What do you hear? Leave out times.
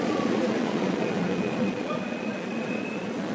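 SEPTA Silverliner IV electric multiple-unit train running into an underground station and slowing along the platform, a steady echoing rumble of wheels and motors.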